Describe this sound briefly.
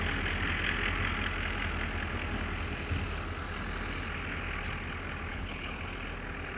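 Diesel locomotive, an SŽ class 664 with an EMD two-stroke engine, running with a deep, steady engine drone that slowly fades as it moves away.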